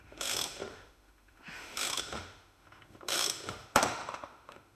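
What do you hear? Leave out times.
Socket ratchet worked in repeated strokes.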